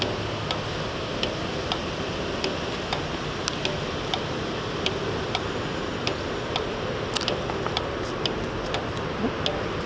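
Pre-1920 Heinrici Stirling hot air engine running, ticking steadily at about two clicks a second over a steady hiss.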